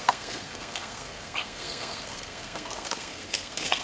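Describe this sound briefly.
Bare feet stepping through dry leaves, grass and brush, crackling and snapping.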